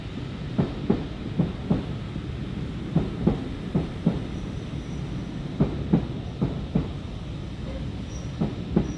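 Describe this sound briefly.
A train of passenger coaches rolling past, their wheels beating a clickety-clack over the rail joints in groups of two or three clicks over a steady rumble.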